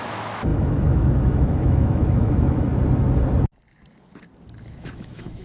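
Wind buffeting the microphone: a loud, low rumble that starts suddenly about a second in and cuts off abruptly after about three seconds. What follows is much quieter, with a few faint scattered clicks.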